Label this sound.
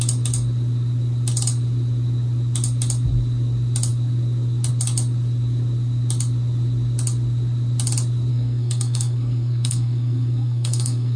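computer clicks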